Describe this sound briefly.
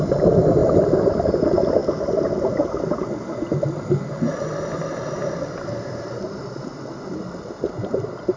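Scuba diver breathing through a regulator: a bubbling gurgle of exhaled air.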